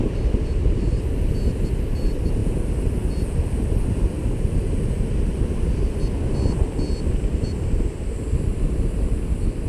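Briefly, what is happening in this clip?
Wind rushing over the microphone of a paraglider in flight, a steady low rumble.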